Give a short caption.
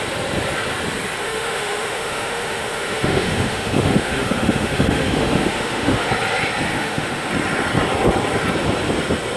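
Aurizon diesel-electric locomotives working hard as they haul a heavy loaded coal train up a grade.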